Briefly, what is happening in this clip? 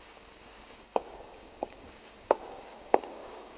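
Slow, even footsteps.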